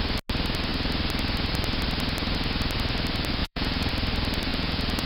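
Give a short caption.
Steady hiss with a low rumble from a trail camera's microphone, with no distinct animal sounds.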